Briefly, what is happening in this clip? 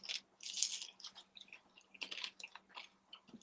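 Crunching bites and chewing of hard-shell tacos and Doritos nachos.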